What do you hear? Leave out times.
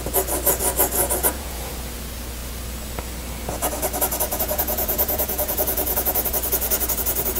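4B graphite pencil shading on paper, faint.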